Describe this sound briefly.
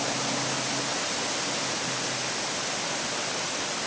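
Multnomah Falls and its creek below: a loud, steady rush of falling and running water.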